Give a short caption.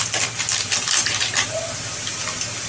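Onion, ginger and garlic frying in oil in a pan.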